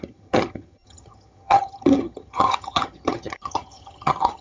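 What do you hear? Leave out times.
Close-miked crunching and wet chewing of a crumbly white-and-grey block in the mouth.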